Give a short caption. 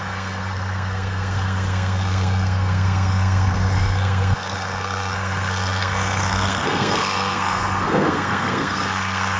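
Diesel engine of a narrow-gauge peat railway locomotive running under load as it hauls a train of loaded peat wagons, a steady low hum that grows louder as the train draws near.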